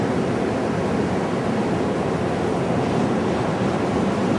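Steady rushing road and wind noise of a car driving, heard from inside the car.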